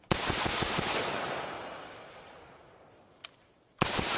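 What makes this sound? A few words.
rifle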